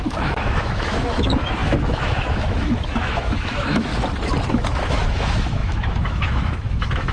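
Wind rumbling on the microphone over water splashing and lapping around a small rowing boat.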